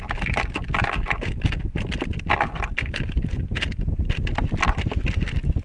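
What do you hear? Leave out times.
Wind buffeting the microphone as a steady low rumble, with a dense, irregular run of crackling clicks over it.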